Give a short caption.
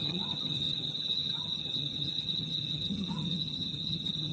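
Crickets trilling steadily at one high pitch, faint.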